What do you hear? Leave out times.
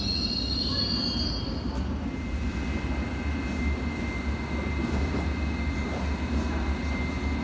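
London Underground S7 stock train rumbling along the platform.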